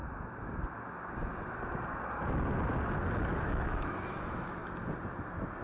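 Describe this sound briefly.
Wind rushing over a small camera's microphone while riding along a bike path.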